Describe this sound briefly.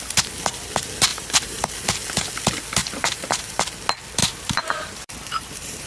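Stone pestle pounding chili, garlic and salt into a paste in a stone mortar.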